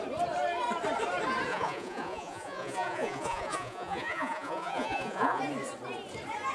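Several people's voices talking and calling out over one another, a steady mixed chatter of people at a football match.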